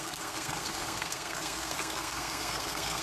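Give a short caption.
Chopped vegetables cooking in an enamel pot on the stove, giving a steady hiss.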